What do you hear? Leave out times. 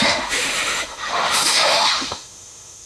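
Servo motors of a Robosen Buzz Lightyear robot figure whirring and buzzing as it moves its arms and legs through a preset stunt action.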